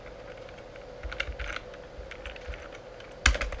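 Computer keyboard typing: scattered soft keystrokes, with a sharper key press about three and a half seconds in.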